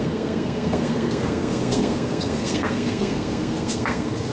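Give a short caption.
KONE MiniSpace traction elevator: lobby noise with scattered clicks while the car stands open.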